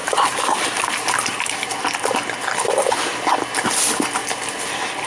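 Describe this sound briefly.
A dog eating chunks of raw pork tenderloin from a stainless-steel bowl: irregular wet chewing, smacking and snuffling, with sharp clicks of teeth and tongue against the metal.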